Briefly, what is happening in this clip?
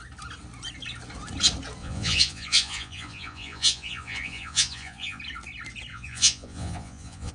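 Budgerigars chirping and squawking in short, scattered calls, with a few soft thumps.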